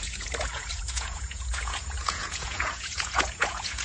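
Bare feet wading and splashing through a shallow, stony stream, in irregular sloshing steps over a steady low rumble.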